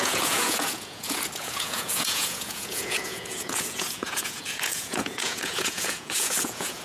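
Cardboard box and its shredded-paper and bubble-wrap packing rustling as the box is opened by hand, with scattered small clicks and taps as the flaps and a paper card are handled.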